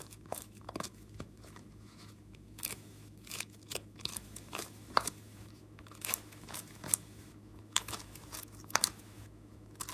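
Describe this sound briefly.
Sticky clicks and crackles of slime and soft clay being handled: clay pressed out of a silicone mould onto wet slime.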